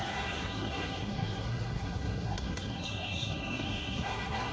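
Busy road traffic: a steady rumble of passing vehicles, with a horn honking in the first second and again near the end.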